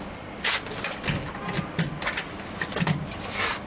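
Keys jangling and clicking in a door's deadbolt as it is locked: a run of sharp metallic clicks and rattles in several clusters, over a steady low hum.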